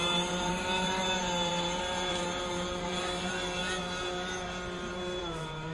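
Radio-controlled inshore racing boat's 26cc two-stroke petrol engine running at speed, a steady high buzz that dips briefly in pitch near the end before picking up again.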